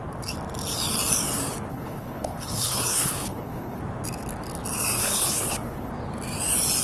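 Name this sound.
knife sharpening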